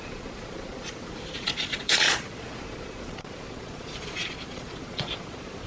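Paper handling: light rustles, then a short loud rip about two seconds in as a page is torn from a tear-off day calendar, followed by softer crinkling of the loose page and a brief tap.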